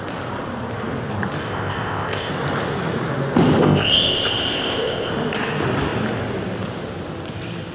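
Table tennis balls clicking sharply off bats and tables, from the match and from other tables in play around it. A short, high squeak comes about three and a half seconds in.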